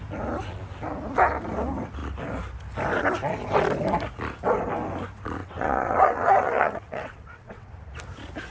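Two Belgian Malinois growling in play as they wrestle and tug at a hanging rope toy, in rough bursts that are loudest about one, three and six seconds in and die down near the end.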